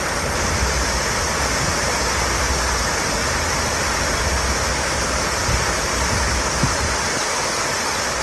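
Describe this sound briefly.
Courtyard waterfall pouring steadily, an even rushing of falling water, with a low rumble that swells and fades now and then.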